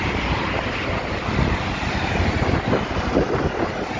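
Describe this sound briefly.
Wind rushing and buffeting over the microphone while riding a bike, with the rolling rumble of the ride underneath.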